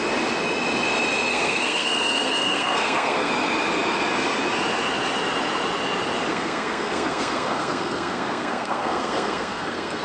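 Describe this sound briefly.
R160 subway train pulling out of the station, its wheels on the rails making a loud, steady running noise.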